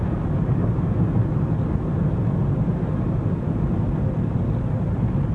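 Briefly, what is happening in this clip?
Car engine and road noise heard from inside the cabin, a steady low drone.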